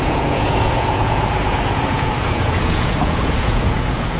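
Steady rushing noise of typhoon wind and water, with gusts buffeting the microphone.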